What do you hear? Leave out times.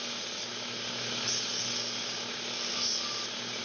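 Belt sander running, its motor humming steadily under the rush of the abrasive belt, as a phenolic spacer is pressed against the belt to grind a corner off. Several brief, higher-pitched scrapes stand out over the steady noise.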